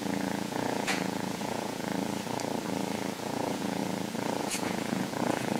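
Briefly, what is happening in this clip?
Domestic cat purring softly and steadily.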